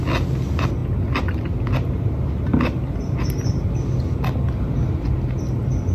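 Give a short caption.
A person chewing crunchy food close to the microphone: a string of irregular crisp crunches, with no set rhythm, over a steady low hum.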